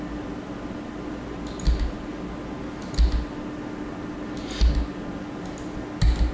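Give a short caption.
Computer keyboard key presses and mouse clicks while extruding curve points in Blender.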